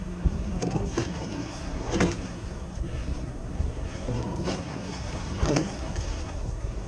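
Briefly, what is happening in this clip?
Rowing shell under way at an easy paddle.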